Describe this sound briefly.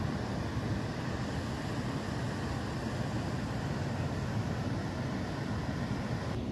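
Mountain waterfall and cascade rushing over boulders: a steady, unbroken rush of water.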